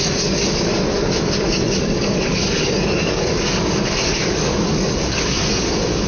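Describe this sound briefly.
Radio-controlled late model race cars running laps on a dirt oval track. A high whine rises and falls as the cars pass, over a steady noise.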